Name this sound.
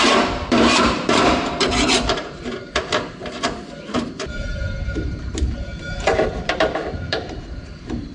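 ratchet wrench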